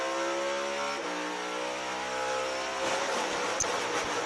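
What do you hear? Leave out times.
In-car sound of a NASCAR Cup car's V8 engine held wide open, its pitch climbing steadily.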